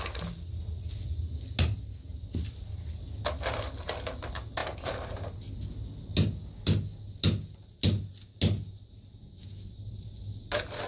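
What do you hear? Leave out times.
A long wooden stick used as a pestle pounds and crushes hard pieces of dried food in a plastic bag and bowl on a cloth-covered floor. It makes sharp knocks in irregular runs, with crunching between the strokes.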